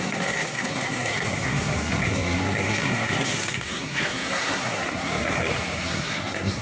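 Skateboard wheels rolling steadily over asphalt, a continuous rumble with no break.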